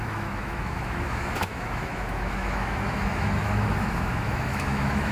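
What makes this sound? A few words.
car engine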